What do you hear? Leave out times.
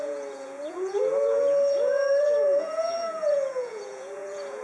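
Alaska wolves howling in chorus, several long howls overlapping and rising and falling in pitch.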